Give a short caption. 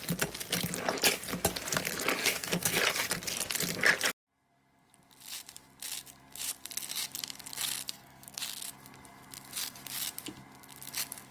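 Hands squeezing a crusted pink slime ring, giving sparse sharp crackles.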